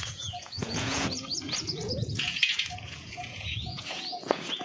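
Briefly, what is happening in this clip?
Several birds chirping and whistling, with many short rising and falling calls overlapping throughout.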